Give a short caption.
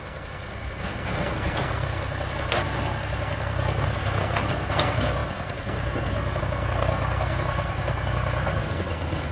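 Diesel farm tractor engine running steadily as it drives across a ploughed field towing a trailer.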